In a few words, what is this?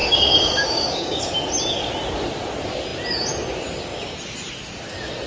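ambience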